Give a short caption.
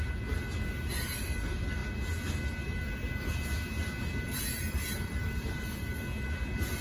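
Freight cars of a Union Pacific gravel train rolling steadily past over a grade crossing: a continuous low rumble of wheels on rail, with brief high-pitched wheel squeals now and then.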